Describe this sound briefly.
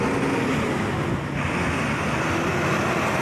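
Road traffic of motorcycles and other vehicles passing.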